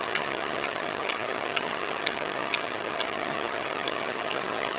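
Small, crisp clicks about twice a second from grilled rat meat and small bones being pulled apart by hand and eaten, over a steady rushing background.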